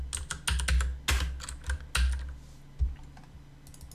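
Computer keyboard typing: a quick run of keystrokes over the first two seconds or so, then one more keystroke about three seconds in.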